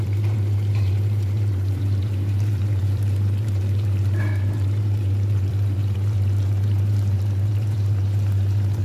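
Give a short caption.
Sardine and tomato sauce simmering in a frying pan: a steady bubbling hiss over a loud low hum.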